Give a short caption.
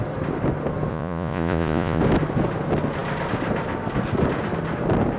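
A car moving along a road: a steady engine hum and road noise.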